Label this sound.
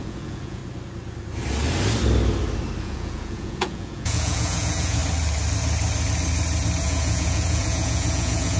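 car engine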